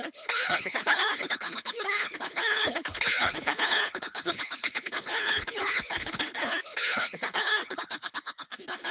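A man's loud, wordless vocal outburst: rapid pulsing voice sounds, one burst after another with no clear words, and a few dull thumps in the middle.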